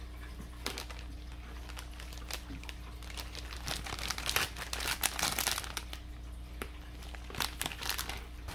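Crinkling of the plastic inner wrapper of a Pocky pack as it is handled and torn open: irregular crackles that are heaviest in the middle and again near the end.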